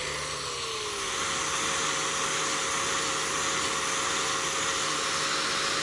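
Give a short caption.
Electric angle grinder with a foam-backed sanding disc sanding a black-and-white ebony handle. The motor's whine wobbles up and down as the disc is pressed into the wood and eased off.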